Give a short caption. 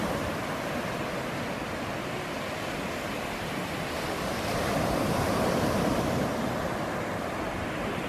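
Ocean surf breaking on a sandy beach.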